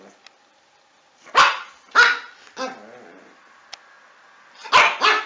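Pug puppy barking in short barks: two loud ones about a second and a half to one and a half seconds in, a softer one just after, then two more in quick succession about four and a half seconds in.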